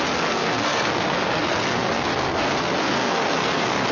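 Steady, loud rushing of wind over the microphone on a motorboat under way.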